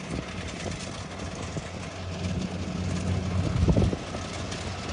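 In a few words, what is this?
combine harvester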